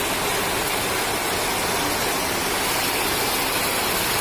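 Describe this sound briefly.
Heavy rain pouring down onto a corrugated metal roof and tarpaulin, a steady dense wash of noise.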